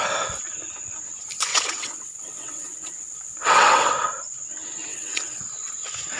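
Water splashing as a mesh keep net holding a fish is dipped into the shallows of a river. There are two splashes, the louder about three and a half seconds in.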